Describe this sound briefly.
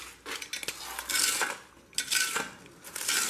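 Ceramic breeze blocks clinking and scraping against one another as they are handled.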